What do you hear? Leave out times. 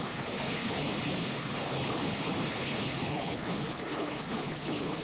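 Long container freight train passing close at speed.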